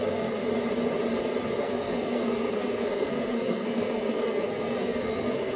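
Steady electric hum with an airy fan rush from a running kitchen appliance, unchanging throughout.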